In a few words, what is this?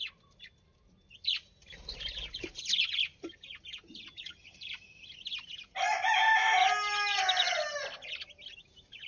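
rooster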